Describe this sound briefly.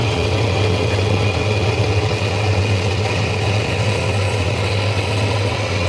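Countertop blender running steadily as it blends a berry smoothie.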